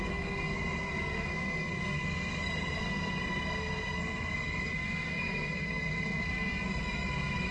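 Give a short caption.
HH-60G Pave Hawk helicopter heard from inside its open cabin: steady high turbine and transmission whine over heavy low rotor noise. The pitch of the whine shifts slightly a couple of times.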